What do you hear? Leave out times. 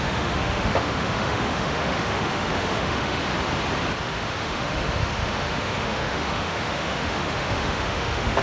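Steady, even rush of ocean surf and wind.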